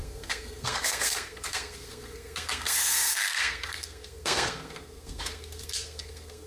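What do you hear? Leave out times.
Hand socket ratchet clicking in short runs as small 8 mm bolts are run down on a transmission's valve-body spacer plate.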